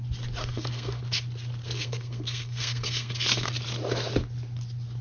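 Paper band slid off a small cardboard iPod box and handled: irregular soft rustling and scraping of paper and card, busiest about three to four seconds in.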